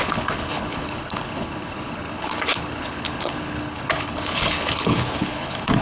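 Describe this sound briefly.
Sharp clicks and knocks of a hinged metal power-inlet panel on an RV being handled, swung shut and seated in its compartment opening.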